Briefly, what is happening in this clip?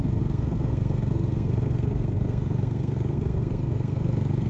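Motorbike engine running steadily while riding along a road, with heavy wind rushing over the microphone.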